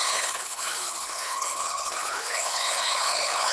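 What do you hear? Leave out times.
Brushless electric motor and gear drivetrain of an electric-converted RC buggy (Savöx 1800kv motor on a 4-cell LiPo) whining, its pitch rising and falling with the throttle.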